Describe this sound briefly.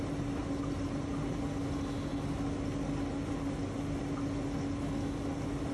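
Bosch Series 4 front-loading washing machine running a wash, its drum turning a heavy, water-laden blanket, with a steady motor hum.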